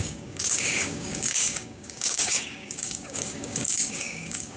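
Thick slime squeezed and pressed by hand, giving a series of short crackling squelches and pops as air trapped in it bursts.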